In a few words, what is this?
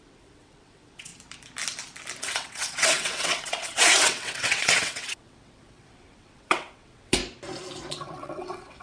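sink water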